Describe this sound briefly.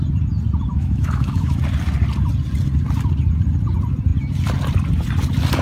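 Water sloshing and water-hyacinth leaves rustling as a person wades through a weed-choked canal, over a steady low rumble.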